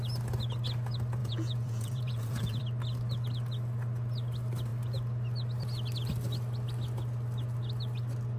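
A brood of baby chicks peeping, many short high cheeps coming thick and fast throughout, over a steady low hum.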